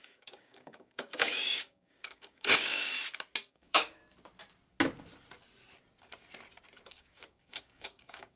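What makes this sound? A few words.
impact driver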